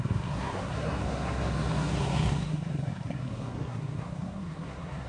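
A motor vehicle passing close by on the street, its engine and road noise growing louder to a peak about one and a half seconds in, then fading away over the traffic hum.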